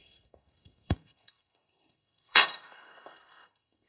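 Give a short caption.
Close-up eating sounds: chewing, with sharp clinks of dishes and chopsticks.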